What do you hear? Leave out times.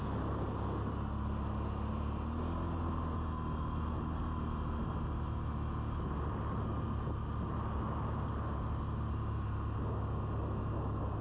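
ATV engine running steadily at a cruising pace as the quad rides over snow-covered river ice, its pitch shifting only slightly.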